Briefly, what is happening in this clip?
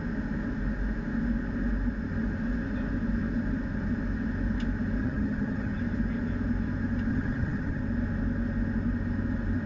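Cessna 208B Grand Caravan's Pratt & Whitney PT6A turboprop engine and propeller running steadily in flight, heard inside the cockpit as a constant loud drone.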